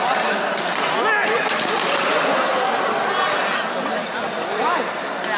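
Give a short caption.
Badminton rally.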